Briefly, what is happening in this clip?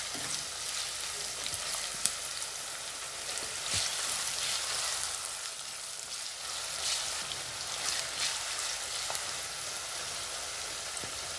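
Sliced onions, green chillies and curry leaves sizzling in oil in a black chatti, sautéing with salt to soften.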